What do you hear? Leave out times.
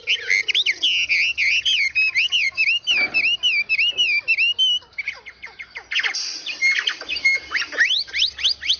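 Several small caged songbirds in an aviary chirping and twittering at once, with many rapid overlapping high calls and trills.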